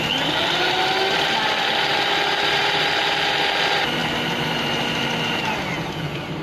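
Electric stand mixer motor running with its beaters in cake batter, a steady whine. The pitch steps up as the speed is turned up about half a second in, drops back about halfway through, then slides down as the mixer winds down near the end.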